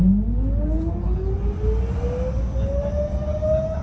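Bus's ZF Ecomat automatic transmission whining loudly, the whine rising steadily in pitch as the bus pulls away and accelerates, over the low rumble of the engine.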